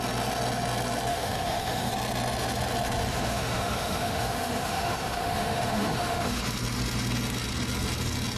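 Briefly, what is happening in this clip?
Stick-welding arc crackling and hissing steadily as a bead is run on a 3-inch schedule 40 pipe-to-flange joint with 1/8-inch Fleetweld 5P+ (E6010) rod at about 124 amps. A steady engine hum runs underneath.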